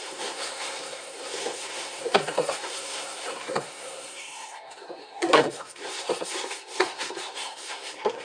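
A scrub brush scrubbing a dirty plastic chicken waterer in the kitchen sink. Water runs until about four and a half seconds in, there is a knock, and then come fast, rubbing scrub strokes.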